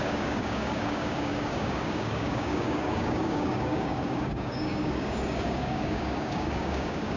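Steady running noise of a four-wheel double-deck electric tram, heard from its top deck: a low rumble of wheels and running gear on the rails, mixed with the road traffic and double-deck buses around it.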